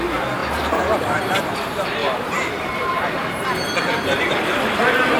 frankfurt, Rotlichtviertel, Strasse Nachtszene - frankfurt, rotlichtviertel, strasse nachtszene
kleine öffentliche auseinandersetzung in der lokalen gewerbe szene
project: social ambiences/ listen to the people - in & outdoor nearfield recordings